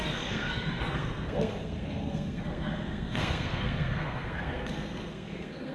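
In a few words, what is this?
badminton racket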